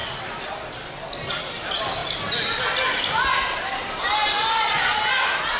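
Indoor volleyball rally in a gym: sharp ball contacts and footwork on the hardwood court, with players and spectators calling out and cheering more loudly from about two seconds in. The whole sounds reverberant in the large hall.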